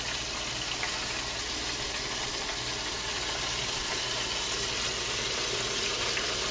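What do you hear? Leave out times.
Chicken strips frying in a deep fryer, the hot oil bubbling and sizzling steadily, over a low steady hum.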